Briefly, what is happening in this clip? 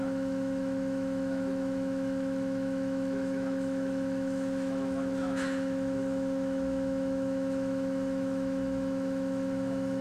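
Steady machine hum from the structural load-testing rig, a low drone with a higher overtone held at one pitch. A few faint clicks or ticks come and go over it.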